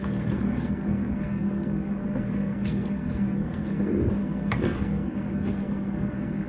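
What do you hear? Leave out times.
Mashed pumpkin being stirred into milk with a plastic spatula in a glass bowl: wet squelching with scattered light clicks of the spatula against the glass, over a steady low hum.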